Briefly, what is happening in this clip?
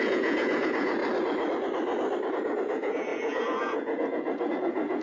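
Large-scale garden-railway freight cars rolling past on track: a steady, loud clatter and rumble of wheels on rail.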